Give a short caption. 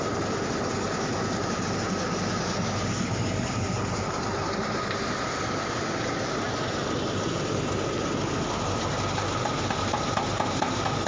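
Grain thresher running with a steady mechanical rattle and clatter and a steady whine.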